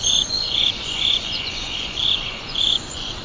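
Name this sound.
insect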